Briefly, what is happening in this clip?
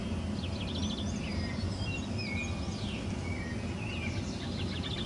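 Dawn chorus of many songbirds, with overlapping chirps and whistles throughout over a steady low background rumble.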